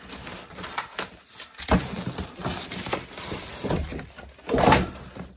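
Cardboard carton being opened and handled: scattered rustles, scrapes and light knocks of cardboard, with a louder scrape about four and a half seconds in.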